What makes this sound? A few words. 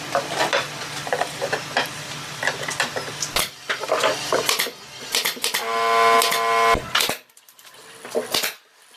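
woodworking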